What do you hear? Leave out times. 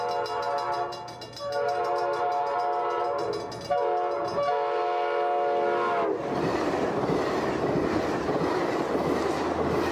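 Diesel locomotive horns sounding for grade crossings over the running noise of passing trains and clattering wheels. The first train blows long, long, short, long. A later horn drops in pitch as the locomotive passes.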